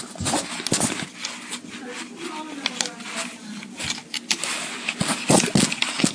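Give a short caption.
Irregular light clicks and taps of rubber bands and a hook working over the pins of a plastic Rainbow Loom.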